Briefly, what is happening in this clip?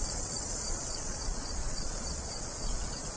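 Crickets chirping in a regular, evenly spaced rhythm over a steady high insect chorus, with a few brief low thuds.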